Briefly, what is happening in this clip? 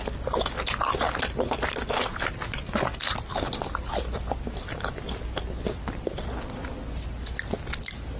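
Close-up biting and chewing of frozen chocolate bars: crisp crunches and snaps in irregular runs.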